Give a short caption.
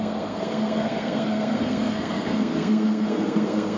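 EP07 electric locomotive hauling a train of passenger coaches through the station.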